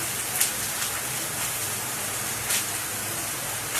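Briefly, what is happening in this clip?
Sliced onions and spices sizzling steadily in oil in a frying pan over a gas flame, with scattered small crackles.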